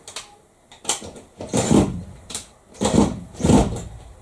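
Cordless drill run in several short bursts, driving a screw into the top of a window frame.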